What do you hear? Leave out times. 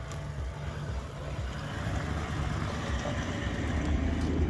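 Toyota LandCruiser 79 Series engine running at low speed as the ute crawls over loose rock and passes close by, with the tyres crunching on the stones.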